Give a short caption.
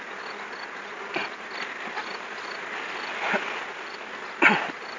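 Honey bees buzzing around open hives, a faint steady hum, with a few soft knocks.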